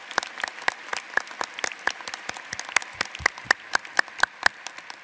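Audience applauding, a few close individual claps standing out sharply over the general clapping, which dies away near the end.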